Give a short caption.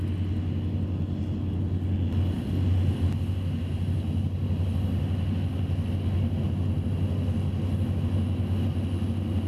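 A John Deere tractor and its McHale Fusion round baler-wrapper running steadily while baling silage: a continuous low engine drone with a faint steady mechanical whine above it.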